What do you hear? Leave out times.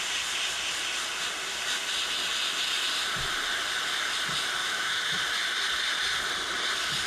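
A few low knocks and handling bumps.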